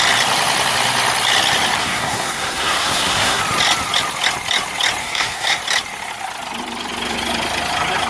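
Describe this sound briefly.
Caterpillar 3406B inline-six diesel in a 1995 Freightliner FLD120 idling, close up in the engine bay.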